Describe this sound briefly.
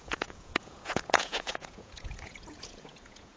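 Water splashing as a hooked pike thrashes at the surface beside a small boat.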